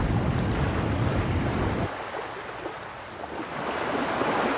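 Surf washing on a beach, with wind buffeting the microphone for the first two seconds. The low rumble cuts off abruptly about two seconds in, leaving a steady hiss of surf that swells near the end.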